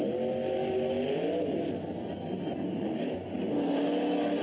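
Monster truck engines revving hard in an arena, their pitch swinging up and down. The sound gets louder about three and a half seconds in.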